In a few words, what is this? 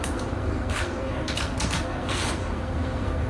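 parts handling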